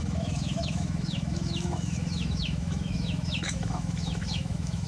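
Small birds chirping over and over in short, quick downward-sliding notes, over a steady low hum.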